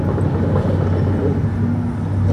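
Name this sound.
excavator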